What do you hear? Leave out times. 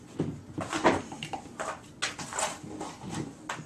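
A Doberman breathing with a wheeze: short, irregular, raspy breaths, some of them carrying a thin whistling tone. The owner says the wheeze is new and has not been heard from this dog for months.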